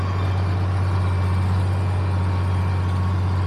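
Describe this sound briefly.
John Deere tractor engine running steadily with a deep hum while pulling a haybine mower.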